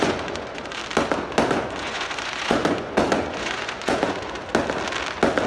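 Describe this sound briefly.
Aerial fireworks bursting overhead.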